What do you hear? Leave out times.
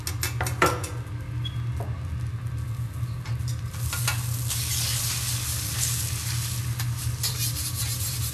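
Fried rice sizzling on a teppanyaki steel griddle while metal spatulas scrape across the plate and clack against it now and then. A steady low hum runs underneath.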